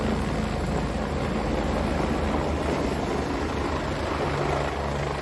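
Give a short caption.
AgustaWestland AW109 twin-engine helicopter coming in to land and settling onto the grass: loud, steady rotor and turbine noise.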